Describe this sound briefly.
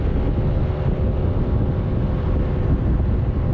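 Motorcycle riding at road speed, most likely a Yamaha MT-09: steady wind noise on the rider's microphone over the engine, whose pitch rises and falls a few times with the throttle.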